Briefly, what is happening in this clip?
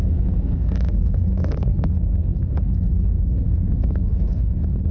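Car moving slowly, heard from inside the cabin: a steady, deep engine and road rumble.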